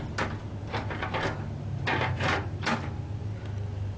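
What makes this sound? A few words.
exhaust fan shutter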